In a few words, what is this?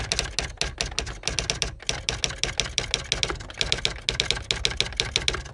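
typewriter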